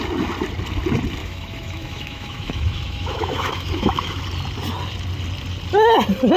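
A person dives headfirst into deep water in a plastic-lined farm tank with a splash. He then splashes about while swimming, and near the end a voice calls out briefly.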